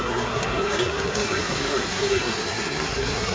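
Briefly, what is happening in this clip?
A steady engine drone holding one even note throughout, with a few light clicks and scrapes of a steel trowel working mortar.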